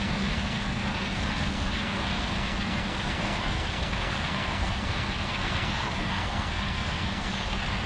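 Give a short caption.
Large diesel harvest machinery running steadily: a constant engine drone with a strong low hum under a wide mechanical rush.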